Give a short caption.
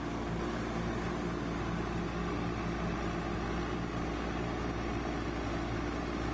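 A 1989 John Deere 8960 tractor's Cummins six-cylinder turbo diesel engine running at a steady speed, with an even, unchanging hum and low rumble throughout.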